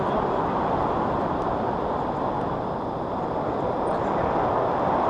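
Steady, loud wind rushing over the microphone of a selfie-stick action camera on a paraglider in flight.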